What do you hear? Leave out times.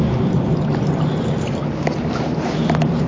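Shallow river water sloshing around a wader's legs while a wet magnet-fishing rope is hauled in by hand, with small scattered drips and ticks throughout.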